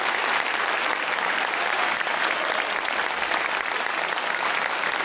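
Audience applauding steadily: many hands clapping at once in dense, even applause.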